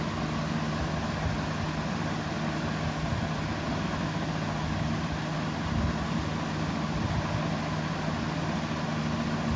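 A steady low hum over an even background hiss, with no speech.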